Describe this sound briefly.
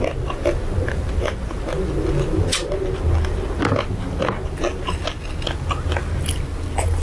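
Close-miked chewing of uncooked basmati rice: a rapid, continuous run of dry, sharp crunches and cracks as the hard grains break between the teeth.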